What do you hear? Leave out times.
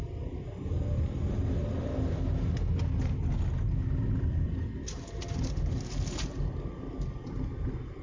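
Road and engine noise heard from inside a moving car: a low rumble that swells and eases as the car drives on.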